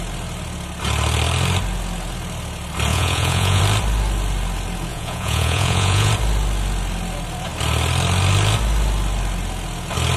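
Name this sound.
tractor engine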